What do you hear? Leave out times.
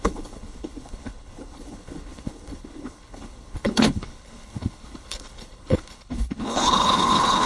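Scattered small metal clicks and ticks as an M5 thread is tapped by hand into a metal bar held in a lathe chuck.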